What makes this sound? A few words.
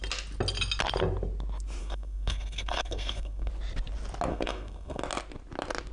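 chalk chewing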